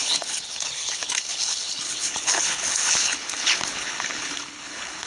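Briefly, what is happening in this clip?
Irregular rustling and crunching in dry forest leaf litter and soil, with scattered sharp clicks and knocks.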